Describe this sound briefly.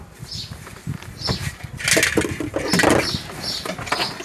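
Plastic bags rustling and crinkling as they are handled.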